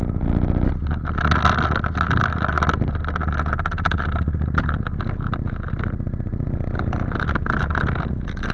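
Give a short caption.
Apollo dirt bike engine running at a steady idle, with several short bursts of throttle.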